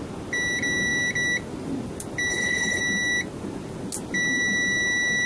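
Zoyi ZT-701 multimeter's continuity buzzer beeping as the test probes make contact, signalling a closed circuit. There are three steady, high beeps of about a second each, a second or so apart. The first stutters briefly, and a short click comes just before each of the other two.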